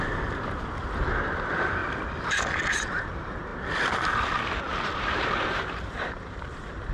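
Wind rumbling on the microphone outdoors, with a few short sharp noises about two and a half and four seconds in.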